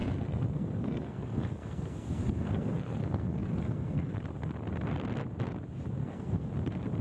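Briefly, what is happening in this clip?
Loud, steady rush of wind buffeting the microphone of a phone carried on a moving motorbike at road speed.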